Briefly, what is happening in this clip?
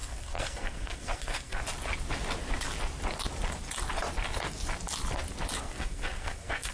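Close-up eating sounds: a person chewing big handfuls of spiced rice and meat eaten by hand, with a steady stream of short wet mouth clicks and smacks.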